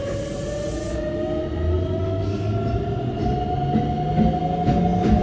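Keikyu 600 series Mitsubishi GTO-VVVF inverter and traction motors accelerating from a stop, heard inside the car: several whining tones rise slowly in pitch as the train gathers speed, with a lower hum stepping up beneath them.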